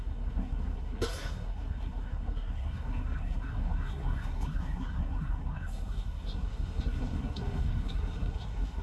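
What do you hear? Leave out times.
Steady low rumble of a Mercedes-Benz OH 1526 tour bus's diesel engine, heard from inside the cabin as it crawls in a traffic jam.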